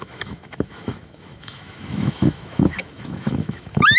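Papillon dogs growling in several short bursts while snapping at a plastic snow shovel, after a few sharp crunches and scrapes of the shovel and snow in the first second or so.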